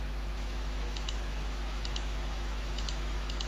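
Computer mouse button clicks, about five, each a quick double tick of press and release, over a steady low electrical hum and hiss.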